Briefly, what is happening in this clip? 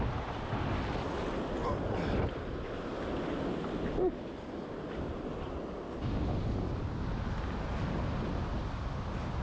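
Wind buffeting the microphone over the steady rush of surf breaking on a beach.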